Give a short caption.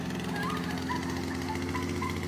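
Victa 505 Pro petrol lawn mower engine running steadily at an even speed while the mower is pushed across the lawn.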